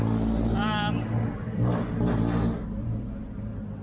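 A motor vehicle engine running with a steady low hum, easing off a little in the last second.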